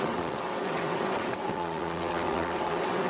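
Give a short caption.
Small fishing boat's outboard motor running under way, a steady engine drone over water and wind noise on the microphone.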